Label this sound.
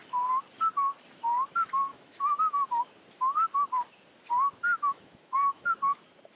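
human whistling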